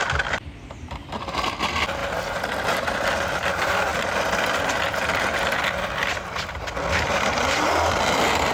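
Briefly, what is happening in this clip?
Plastic toy ambulance pushed by hand along a rough concrete wall top, its wheels and drive gearing rattling and whirring. The noise comes in several takes that start and stop abruptly.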